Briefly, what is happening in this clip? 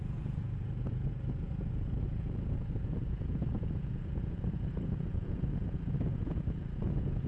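Motorbike engine running steadily while riding, a constant low drone.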